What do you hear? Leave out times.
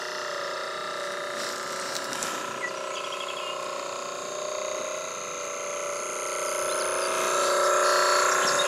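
Small battery-powered electric motor of a vintage Fleet Line wooden toy boat running steadily, a thin whine with several pitches at once.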